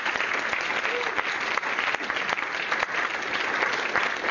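Audience applauding steadily, a dense patter of many hands clapping that cuts off suddenly at the end.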